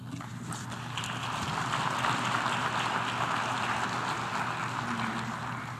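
Delegates applauding at the close of a speech: scattered clapping that builds over the first couple of seconds and slowly thins out toward the end.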